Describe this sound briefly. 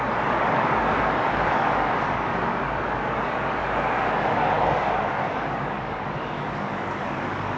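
Steady background rushing noise with a faint low hum underneath, even throughout with no distinct knocks or events.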